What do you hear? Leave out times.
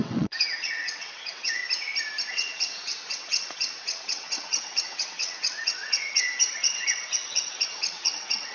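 Woodpecker nestlings begging from inside a tree nest hole.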